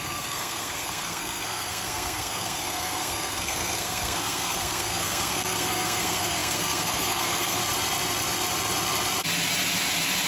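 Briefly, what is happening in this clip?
Bandsaw sawmill running, its steel band blade ripping lengthwise through a log in a steady, continuous cut.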